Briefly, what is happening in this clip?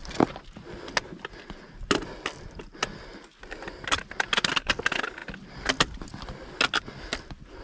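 Hikers' footsteps on a rocky mountain trail: boots scuffing and knocking on stone, with frequent sharp clicks at an uneven pace.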